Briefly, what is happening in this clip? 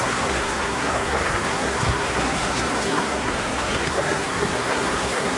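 Steady rushing outdoor background noise.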